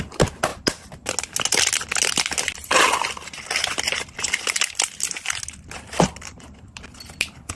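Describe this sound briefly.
Clear plastic packaging crinkling and dry hamster food (dried flower and vegetable flakes) rustling as it is handled and poured into plastic boxes, with many sharp clicks and taps.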